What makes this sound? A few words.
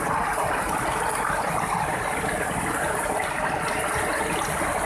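stream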